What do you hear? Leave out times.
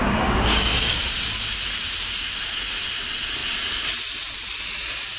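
A small narrow-gauge steam locomotive pulling away.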